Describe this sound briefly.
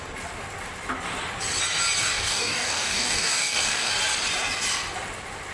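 Steady machine noise with no clear engine note.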